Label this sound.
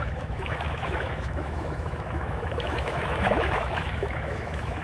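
waves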